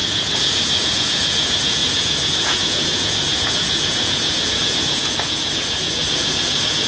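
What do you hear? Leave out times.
Steady high-pitched insect chorus, a continuous drone with a fast pulse to it, with a few faint clicks.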